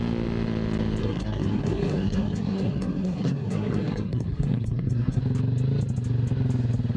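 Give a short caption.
Sigma 250 motorcycle engine running on the road. Its note dips and picks up again several times.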